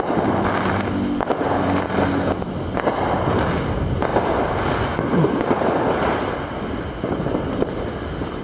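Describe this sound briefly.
Neighbourhood fireworks being let off: repeated bangs and pops.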